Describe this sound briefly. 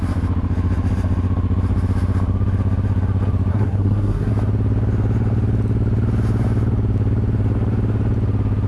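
Honda Transalp 600 V-twin engine running at low, fairly steady revs while the bike is ridden slowly off-road, the pitch rising and falling gently with the throttle. Occasional light clicks and scrapes sound over it.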